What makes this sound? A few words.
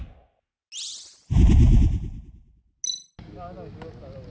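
football kick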